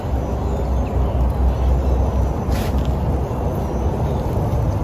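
Low, uneven outdoor rumble, with a brief soft rustle about three seconds in.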